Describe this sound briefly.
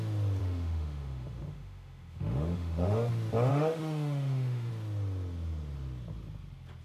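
2018 Subaru WRX turbocharged 2.0-litre flat-four running through a Tomei Expreme Ti titanium exhaust. It is revved in a series of quick blips, each rising sharply and falling back slowly.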